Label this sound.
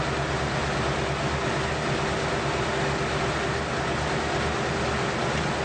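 truck engine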